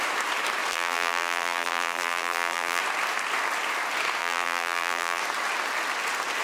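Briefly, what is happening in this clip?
A large audience clapping, steady and even throughout.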